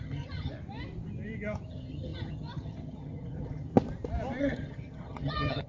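Scattered voices of players and spectators calling out across a ballfield, with one sharp knock about four seconds in.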